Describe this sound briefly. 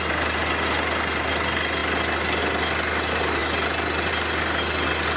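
Truck-mounted borewell drilling rig at work: a loud, steady din of its engine and drilling machinery with a rapid hammering, unchanging throughout.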